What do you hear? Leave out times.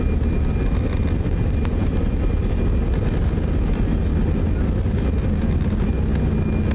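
Airbus A320 jet engines and rolling rumble heard from inside the cabin over the wing during the fast ground roll along the runway. A steady, loud low rumble with a thin, constant high whine above it.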